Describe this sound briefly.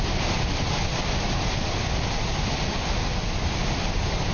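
Niagara Falls' falling water, a loud steady roar of pounding water heard at close range, partly from a rock tunnel opening behind the falling sheet.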